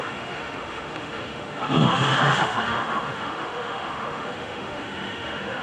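Low murmur and rustle of a seated congregation as they lift their hands in prayer, with one loud breathy burst about two seconds in that lasts under a second.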